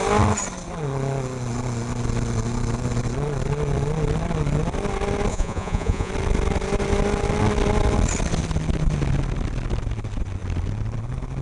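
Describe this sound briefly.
Off-road race car engine heard from inside the cockpit, revving up and down as it is driven hard around a dirt track. The pitch rises and falls over and over, dropping sharply a few times where the throttle is lifted for corners.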